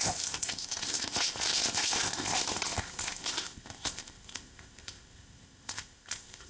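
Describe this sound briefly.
Foil wrapper of a Panini Mosaic trading card pack being torn open and crinkled by hand.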